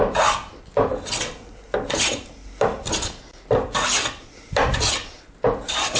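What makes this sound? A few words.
hand plane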